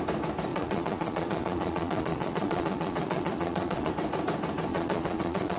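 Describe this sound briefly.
Computerized embroidery machine stitching out a design on hooped fabric, running smoothly on a test run: fast, even needle strokes with a motor whine.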